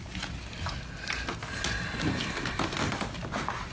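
Pokémon trading cards being flicked through and handled, a scatter of faint short clicks and rustles.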